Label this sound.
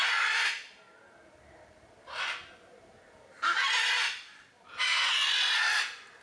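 macaw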